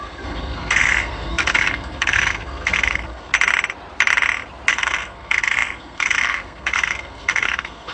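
A sharp, crackling rattle made of rapid clicks, repeated in short even bursts a little under twice a second, starting about a second in, over a low rumble.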